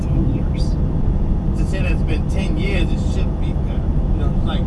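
Steady low drone of a moving truck's engine and road noise in the cab, with a voice from a radio news story speaking over it in short stretches about one and a half seconds in and near the end.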